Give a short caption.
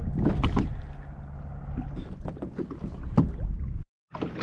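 Gear being handled on a plastic fishing kayak at anchor: scattered knocks and clicks over a steady low hum.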